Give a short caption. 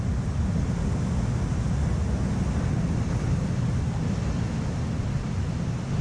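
Steady rush of ocean surf with wind buffeting the microphone, a heavy low rumble throughout.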